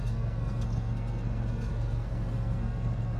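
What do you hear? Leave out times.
Tractor diesel engine idling steadily behind a hitched grain drill.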